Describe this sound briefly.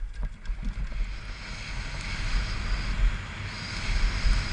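Wind buffeting the microphone of a body-mounted action camera, with mountain-bike tyres running over a packed dirt trail at speed on a downhill descent.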